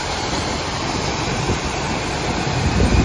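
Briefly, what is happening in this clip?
Steady mechanical din of a corn-grinding setup running: augers feeding whole corn into a Haybuster grinder and a conveyor throwing the cracked corn onto a pile, with a tractor engine running.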